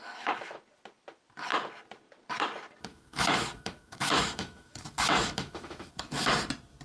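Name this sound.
kitchen knife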